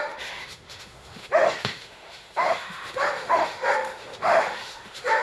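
Police guard dogs barking at a decoy holding a bite sleeve during bite-work training: about ten barks in irregular bursts.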